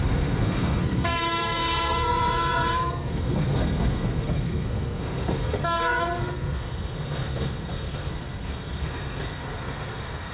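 Freight train's wagons rumbling and clattering past and slowly fading away, while the hauling DF5D diesel-electric locomotive sounds its horn twice: a long blast about a second in, then a short one about five and a half seconds in.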